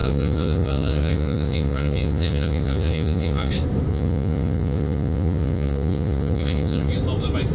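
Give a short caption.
Steady drone of an Airbus A319's cabin in flight, the engine and airflow noise heard from a window seat over the wing, with indistinct voices talking throughout.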